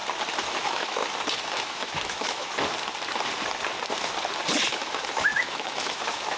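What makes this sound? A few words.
rain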